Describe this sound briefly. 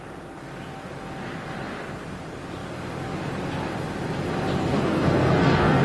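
Rotopark automatic car park's vertical chain conveyor running as it lowers a car down the shaft.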